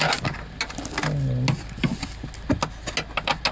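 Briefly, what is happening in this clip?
Irregular clicks and clinks of a spanner and other hand tools on metal as a bolt is worked on.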